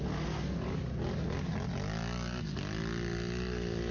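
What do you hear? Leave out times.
ATV and side-by-side engines revving in a mud bog. Their pitch climbs and falls again and again over a steady low engine note.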